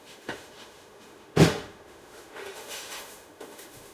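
Household handling sounds: a light click, then a single loud, sharp knock about one and a half seconds in, followed by softer rustling and shuffling.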